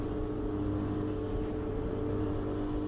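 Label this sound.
motorcycle engine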